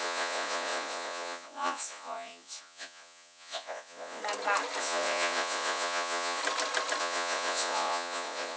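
Electric domestic sewing machine stitching through layered fabric in two spells with a pause of about two seconds between them: the motor whines under rapid, even needle strokes. It stops just before the end.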